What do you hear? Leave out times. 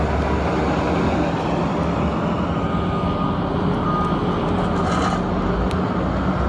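John Deere 544H wheel loader's diesel engine running steadily as it works snow, with short reversing-alarm beeps at times.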